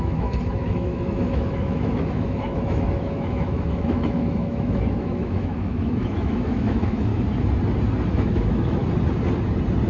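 Kumamoto City Tram 8500-series car running, heard from inside the cabin: the rumble of its nose-suspended (吊り掛け) traction motor drive, with a steady whine that fades out about halfway through. Now and then the wheels clack over rail joints.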